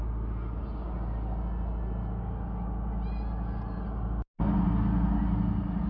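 Steady low drone of a ship's engine running, with faint voices behind it. The sound drops out for a moment about four and a half seconds in and comes back louder.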